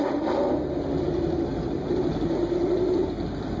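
Classic Camaro's engine running at a steady low idle as the car rolls slowly across a lot.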